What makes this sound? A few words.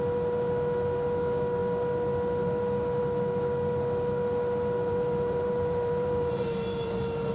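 hum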